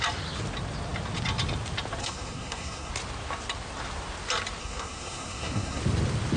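Rain falling, with scattered sharp ticks, and a low rumble of thunder that swells near the end.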